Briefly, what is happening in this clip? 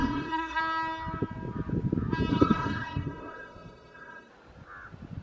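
Air horn of a WAP-5 electric locomotive sounding two blasts.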